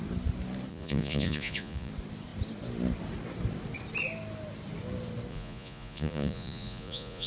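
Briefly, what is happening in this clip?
Hummingbirds chipping: short, high chip notes scattered through.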